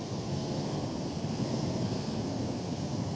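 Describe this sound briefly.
Floodwater released through a dam's open spillway gates, rushing and churning in a steady roar.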